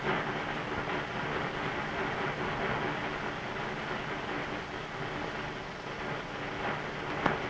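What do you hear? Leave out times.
Hiss and crackle of an old optical film soundtrack.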